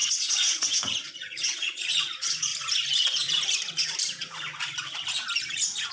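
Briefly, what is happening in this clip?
A colony of budgerigars chattering continuously, many birds calling at once in a dense, high-pitched mass of calls.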